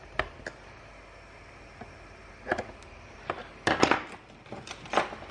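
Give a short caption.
Plastic case parts of a FNIRSI SWM-10 mini spot welder clicking and knocking as they are handled and pried at during disassembly.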